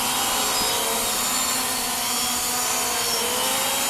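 UPair quadcopter's motors and three-blade propellers buzzing steadily in a low hover, with faint tones that waver slightly in pitch as it yaws.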